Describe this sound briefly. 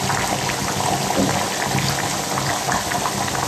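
Sabudana vadas deep-frying in hot oil in a steel kadhai: steady sizzling and bubbling dotted with crackles. There are several brief louder hisses as more vadas are slipped into the oil.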